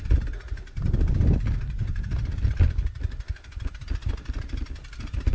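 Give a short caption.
Gusty wind buffeting the action camera's microphone, a ragged low rumble that swells and dips.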